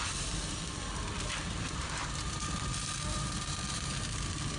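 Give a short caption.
Meat on a wood-fired rotisserie spit sizzling steadily over glowing embers, with a few sharp pops and crackles.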